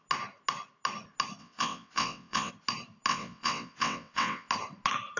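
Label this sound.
hammer and chisel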